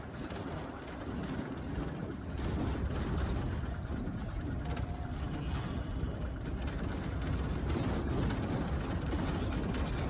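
Mahindra Jeeto mini truck driving over a rough gravel dirt track, heard from inside the cab: the engine running with road noise, rattles and bumps. It gets louder about one and a half seconds in.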